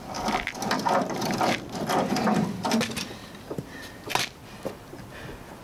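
A socket wrench works a rusted lug nut on the Bobcat skid-steer's wheel: a run of rapid metallic clicks and scrapes for about three seconds, then one sharp metal clank a little after four seconds in. The nuts are rusted on the wheel studs.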